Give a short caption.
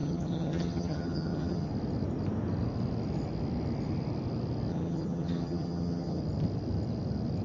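Insects trilling in a steady high tone that breaks off briefly a few times, over a low, even background rumble.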